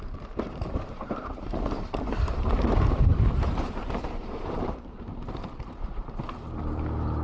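Mountain bike riding over rough, rocky ground: tyres crunching and the bike clattering with many sharp knocks and rattles, loudest about three seconds in. Near the end a steady low hum starts.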